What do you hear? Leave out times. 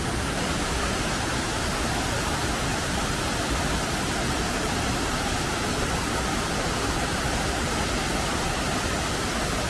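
Shiraito Falls, a wide, low waterfall of many thin threads of spring water, falling with a steady, hissing rush that never lets up.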